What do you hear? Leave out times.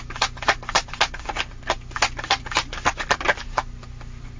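Tarot deck being shuffled by hand.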